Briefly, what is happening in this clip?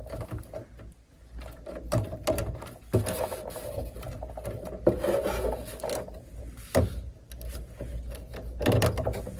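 Hand screwdriver work on a furnace's sheet-metal control-board bracket: scattered small clicks, scrapes and rubbing as a screw is turned and the board is worked loose from its keyhole mounts, with a few sharper metal knocks.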